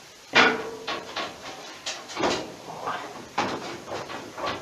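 A series of clunks and knocks from a person climbing onto a homemade tractor and settling into its seat: boots on the metal floor plate and the seat and frame knocking. The first clunk, under half a second in, is the loudest and rings briefly like struck metal.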